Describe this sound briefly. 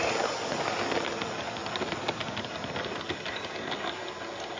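Heljan Class 128 parcels railcar model running along the track.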